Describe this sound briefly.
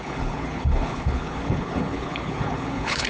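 Handling noise from the plastic barrel parts of a Canon 75-300mm USM zoom lens being taken apart by hand.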